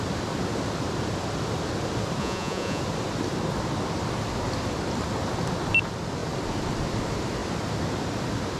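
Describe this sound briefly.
Steady rush of stream water flowing over rocks.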